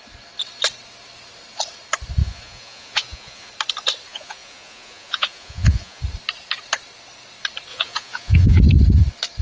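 Computer keyboard typing: irregular keystroke clicks as a terminal command is typed in, with a few low muffled thumps, the loudest about eight and a half seconds in.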